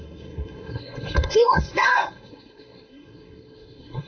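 A child's voice making two short high-pitched vocal sounds, each arching up and down in pitch, about one and a half seconds in, just after a few knocks from the phone being handled close to the microphone.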